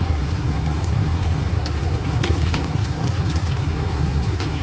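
Pork, soya chunks and vegetables sizzling in oil in a frying pan, with scattered pops and crackles over a steady low hum.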